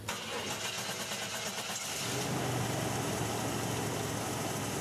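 A 1996 Chevy G1500 van's 5.7-litre V8 being started: the starter cranks briefly with a quick pulsing, the engine catches about two seconds in, and it settles into a steady fast idle.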